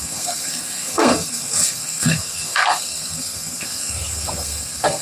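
Metal kitchen utensil knocking against a cooking pot: four sharp clinks, the first, about half a second in, the loudest, over a low steady background hiss.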